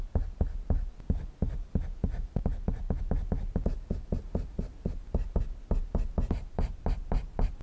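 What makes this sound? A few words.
colored pencil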